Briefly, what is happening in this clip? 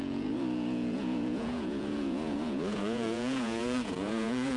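Two-stroke dirt bike engine under a rider.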